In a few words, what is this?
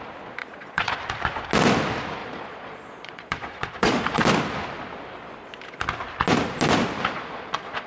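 fireworks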